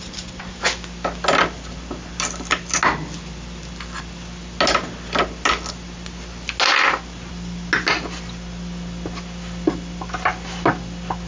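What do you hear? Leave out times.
Aluminium rod clinking and knocking against a bench vise and its homemade bending mandrels as it is repositioned and bent by hand: a dozen or so sharp, scattered clinks.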